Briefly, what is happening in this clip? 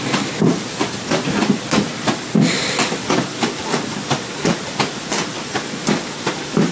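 A kitten's paws and claws on a sofa as it jumps and scrambles: irregular light taps and scratches, with a few heavier soft thuds from landings.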